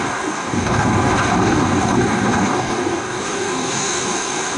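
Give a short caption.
Scuba diver breathing through a regulator underwater.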